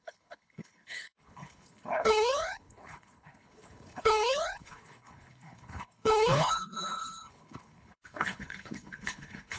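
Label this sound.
dog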